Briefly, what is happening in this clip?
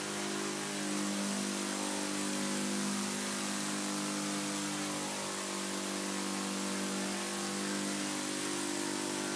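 Saito FG-20 four-stroke gasoline engine of a hybrid multirotor running at flight power, with the whir of its propellers; the engine note holds steady but shifts a little up and down in pitch as the craft flies.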